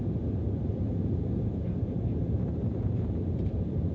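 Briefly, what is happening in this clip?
Steady cabin noise of a jet airliner in flight: the low, even rumble of the engines and the airflow over the fuselage, heard from inside the cabin.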